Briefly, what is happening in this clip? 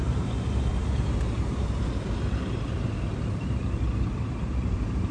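Electric motors and gear drives of 1/10-scale RC crawler trucks running steadily as they crawl over dirt, a continuous whir over a low rumble, with faint whining tones that drift in pitch.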